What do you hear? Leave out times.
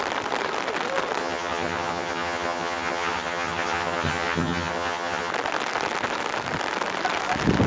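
Heavy rain falling steadily, a dense even hiss.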